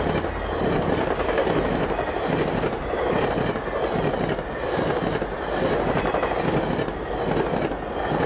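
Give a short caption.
VIA Rail passenger train's stainless steel cars rushing past at speed, wheels clattering rhythmically on the track.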